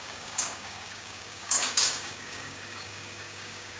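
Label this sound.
cats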